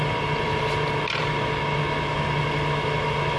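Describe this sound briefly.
A steady mechanical hum at a constant pitch.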